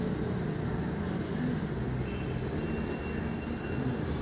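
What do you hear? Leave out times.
Domestic pigeons cooing steadily.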